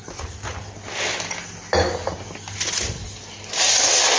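Roasted coffee beans poured and sliding onto a woven bamboo tray, a dry rushing rattle that is loudest near the end, with a sharp knock about two seconds in. The beans are being tipped out so their roast chaff can be winnowed off.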